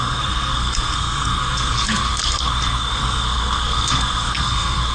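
Raw yellowtail head and bone pieces laid by hand into a stainless steel pot: a few soft wet squishes and light clicks, over a steady background hum.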